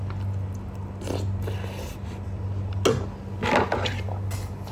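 Someone eating crispy oat cereal with a spoon from a bowl: spoon sounds against the bowl and chewing, with a sharp knock about three seconds in, over a steady low hum.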